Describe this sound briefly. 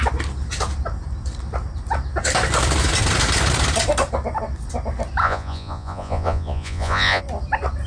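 Broody Old English Game bantam hens pecking feed pellets from a plastic bowl: many quick irregular clicks of beaks striking pellets and plastic, with clucking and a short call now and then.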